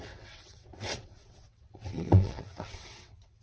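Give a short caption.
Hands handling a cardboard tablet box on a desk.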